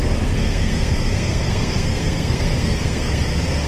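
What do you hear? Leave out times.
Steady cabin noise of a moving bus: a low drone of engine and road with a fainter hiss above it, unchanging throughout.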